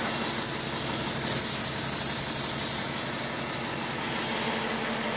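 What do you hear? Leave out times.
2015 Cummins ISX15 inline-six diesel engine running steadily on a test stand, at constant speed with no change in pitch. The engine is running well, with no knock or miss.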